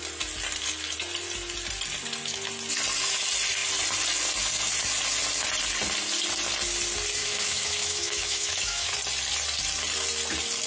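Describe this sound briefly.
Marinated snapper steaks sizzling and spitting in hot oil in a stainless steel pot.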